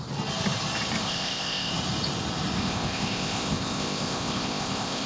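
Steam tank locomotive No 4270, a GWR 2-8-0 heavy freight tank, letting out a loud, steady hiss of steam over the low rumble of the moving goods train. The hiss starts abruptly about half a second in and cuts off just before the end.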